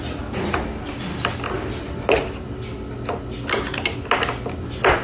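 Irregular sharp clicks and knocks of chair parts and hardware being handled and fitted during assembly, about eight in a few seconds, the loudest about two seconds in and near the end.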